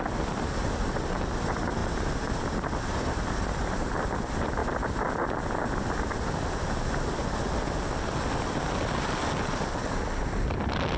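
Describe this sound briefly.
Wind rushing over the microphone of a camera in a moving vehicle: a steady, loud rumble of wind noise.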